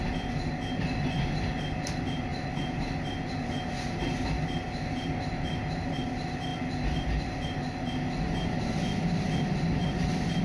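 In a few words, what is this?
train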